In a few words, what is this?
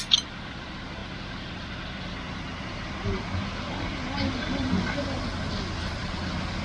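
outdoor ambience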